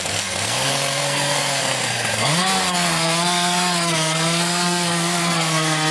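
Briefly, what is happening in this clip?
Huztl/Farmertec Husqvarna 372-clone two-stroke chainsaw idling.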